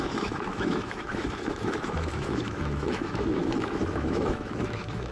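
Live rice-paddy crabs scrabbling in a plastic basin: a dense patter of small clicks and scratches from legs and claws on the plastic and on each other.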